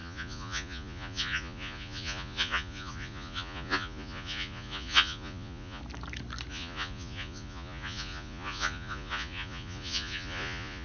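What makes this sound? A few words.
chewing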